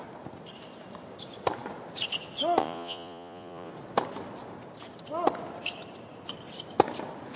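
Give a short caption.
Tennis rally on a hard court.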